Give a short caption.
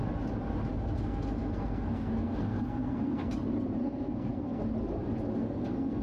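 Tatra T4D tram running along the track, heard from inside the driver's cab: a steady rumble of wheels on rail.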